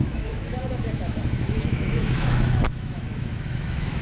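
Low rumble of outdoor background noise with faint voices. A sharp click comes nearly three seconds in, and the rumble is quieter after it.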